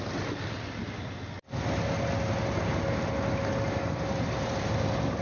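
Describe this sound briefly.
Heavy diesel machinery running steadily.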